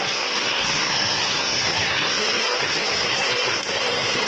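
Hyundai i10's four-cylinder Kappa petrol engine running at a steady idle, heard close up in the open engine bay as a continuous hum under a rushing hiss, with its new spark plugs fitted.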